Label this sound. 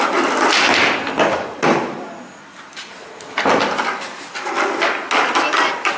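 skateboard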